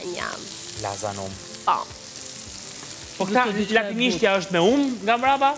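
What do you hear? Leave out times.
A pan of zucchini and red onion frying in olive oil.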